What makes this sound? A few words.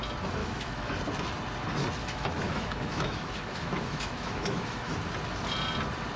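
truck engine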